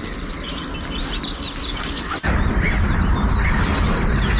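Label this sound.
wind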